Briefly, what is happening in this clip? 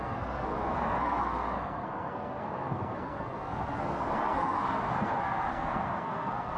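Traffic on a dual carriageway: steady tyre and engine noise from passing lorries and cars, swelling as each vehicle goes by, with a low rumble while heavy trucks pass.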